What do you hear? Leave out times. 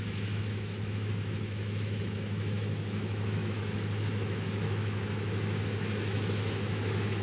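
New Holland CR960 combine harvester running steadily while harvesting corn, a continuous low machine hum.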